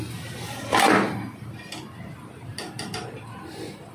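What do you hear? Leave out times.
Fried cashew-shaped mathri pieces clattering as they are tipped from a metal spoon onto a steel plate.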